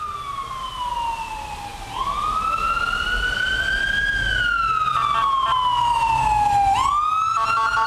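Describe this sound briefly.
Emergency vehicle sirens on wail.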